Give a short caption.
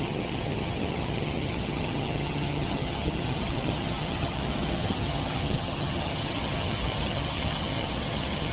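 White-water river rapids running high with spring meltwater below a mill weir: a steady, even rushing noise.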